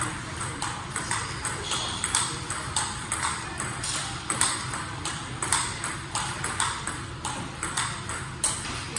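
Table tennis balls struck back and forth in a practice drill: sharp clicks of the ball on the paddles and the table, about two or three a second, over a low steady hum.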